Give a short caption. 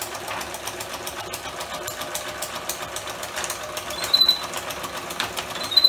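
Domestic electric sewing machine running steadily, stitching sailcloth panels of a sail kit, its needle going in a fast, even patter.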